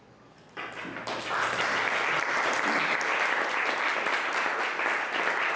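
Audience applauding at the close of a lecture, starting about half a second in.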